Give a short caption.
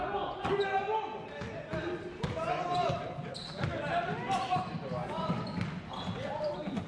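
A basketball bouncing on an indoor court floor during play, with irregular sharp knocks, under a steady mix of voices from players and spectators, echoing in a large sports hall.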